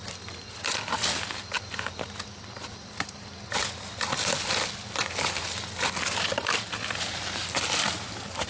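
Steel hoe chopping and scraping into soil and sweet potato vines while digging sweet potatoes: irregular crunching strikes and scrapes, the sharpest one about two-thirds of the way through.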